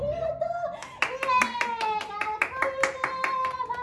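Hand clapping in quick, even claps, about six a second, starting a little over a second in, with a voice holding one long note that slowly falls in pitch.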